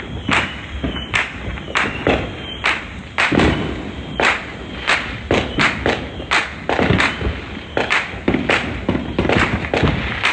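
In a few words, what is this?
fireworks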